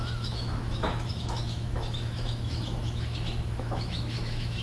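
Small birds chirping faintly, short scattered calls over a steady low hum.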